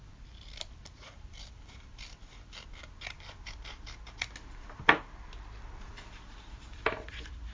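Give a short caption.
Small gold stork-shaped scissors snipping through coloured paper, a run of short, light snips trimming a red paper layer.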